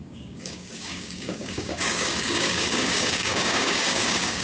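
Plastic wrapping and bubble wrap crinkling and rustling as a wrapped item is pulled out of a cardboard box, starting about one and a half seconds in after a near-silent start.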